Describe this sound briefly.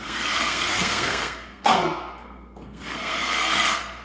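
A drywall knife or scraper working a drywall corner seam: long scraping strokes alternating with sharp taps and clacks of the tool against the wall.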